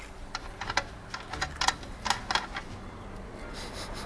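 A series of light, irregular metallic clicks and taps as the filler cap is worked off a custom aluminium motorcycle fuel tank.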